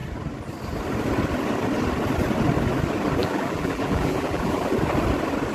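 Steady low rumble and hiss of background noise, with no distinct event.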